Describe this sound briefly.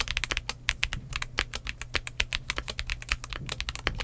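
Fast, continuous typing on a WhiteFox Eclipse aluminium high-profile mechanical keyboard with Moondrop Tessence tactile switches and Ghost Judges Bow keycaps, its keystrokes clacking in a dense stream.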